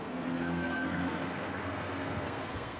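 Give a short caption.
City street traffic: the steady noise of car engines running and tyres on the road, with a low engine hum in it.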